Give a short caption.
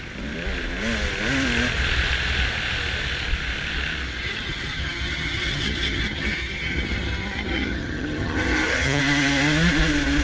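Onboard sound of a 2005 Suzuki RM250's 250 cc two-stroke single-cylinder engine racing on a dirt track. It revs up and drops back over and over as the rider twists the throttle and changes gear, with a few sharp thumps.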